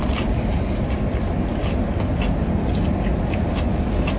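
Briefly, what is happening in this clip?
A person biting into and chewing a crispy fried chicken sandwich, with faint scattered crunches, over a steady low hum inside the car's cabin.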